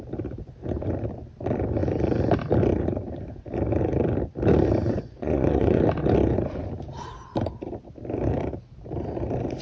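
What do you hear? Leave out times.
Engine noises made with the mouth for a toy monster truck being pushed along.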